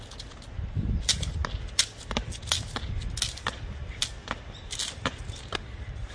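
Plastic beaded jump rope slapping the brick paving as a child skips: sharp clacks about twice a second, over a low rumble.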